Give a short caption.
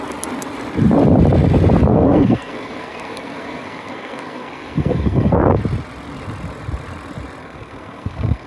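Wind rushing over the camera's microphone while riding a touring bicycle along a highway, rising and falling in a series of gusts.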